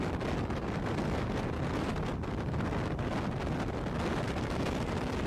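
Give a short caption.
Steady rushing wind and road noise from a car driving at highway speed, with wind buffeting the microphone.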